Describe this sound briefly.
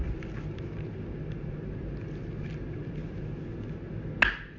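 Crinkling and clicking of thin plastic as a card protector and a rigid plastic toploader are handled to hold a trading card.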